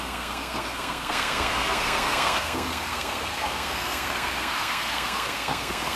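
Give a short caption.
Steady hiss of a Korean street-stall steamer holding sundae and offal in a perforated steel tray, over a low hum.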